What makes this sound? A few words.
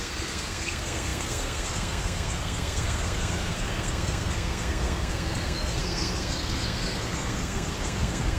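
ambient noise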